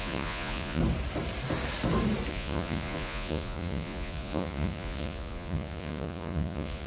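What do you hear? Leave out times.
Butter sizzling and foaming in a carbon-steel wok over a steady rumbling gas burner.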